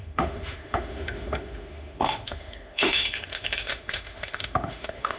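Kitchen utensils clinking and knocking as a spoon and a spice jar are handled: scattered sharp clicks, with one louder knock a little over two seconds in and a cluster of clatter around three seconds.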